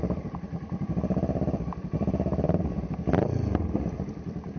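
Motorcycle engine revving hard during a burnout, the revs pulsing up and down, with one sharp rev that falls away just after three seconds in.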